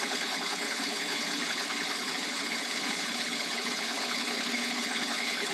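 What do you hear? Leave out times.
Shop Fox M1018 metal lathe running steadily, its carbide bit on power feed turning a piece of oak, with a constant machine hum made of several steady tones.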